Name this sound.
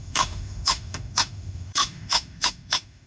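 knife chopping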